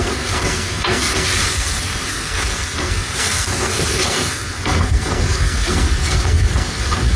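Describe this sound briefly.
Shrimp and vegetables sizzling in a stainless steel frying pan over a gas flame while a wooden spoon stirs them, with scattered knocks and scrapes of the spoon against the pan.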